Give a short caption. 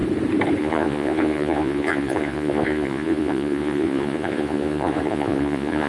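Steady rumble of riding along.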